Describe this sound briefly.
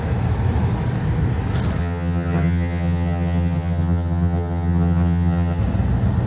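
Steady low rumble of a regional passenger train running, heard from inside the carriage, with a couple of brief clicks.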